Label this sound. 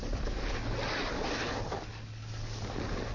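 snowboard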